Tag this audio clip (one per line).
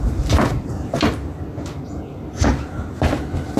sound
walking